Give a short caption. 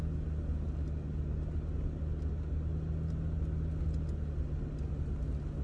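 Vehicle driving along a rough dirt trail, heard from inside the cab: a steady low engine hum with tyre and road noise and a few light ticks.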